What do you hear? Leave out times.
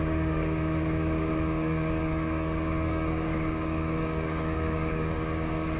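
Boat engine running steadily under way, an even drone that holds the same pitch throughout.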